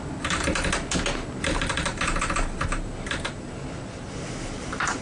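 Typing on a computer keyboard: quick runs of keystrokes with short pauses, a quieter stretch of about a second, then a last short run near the end.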